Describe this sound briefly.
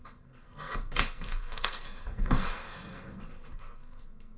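Cardboard card boxes and plastic wrapping being handled and crinkled as a sealed Upper Deck Trilogy hockey box is taken out and opened.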